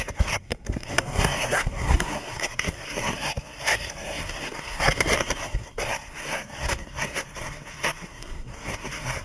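Handling noise on a GoPro camera: a hand rubbing, scraping and knocking on the housing close to the microphone, in irregular clicks and knocks, over a low steady hum.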